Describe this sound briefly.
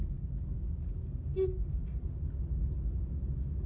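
Steady low rumble of a car driving in city traffic, heard from inside the cabin.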